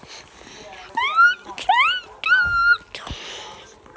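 Three high-pitched squeals from a child's voice, starting about a second in: the first two rise quickly in pitch, and the third rises and then holds level for about half a second.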